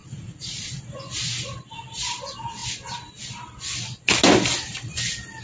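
Homemade slingshot made from a bicycle seat, fired once: a sharp snap as the stretched band is released about four seconds in, the loudest sound, among faint short ticks and chirps.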